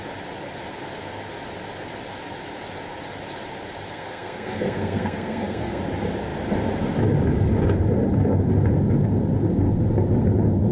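Steady rain, then a roll of thunder builds about halfway through and swells into a loud, deep rumble about two-thirds in.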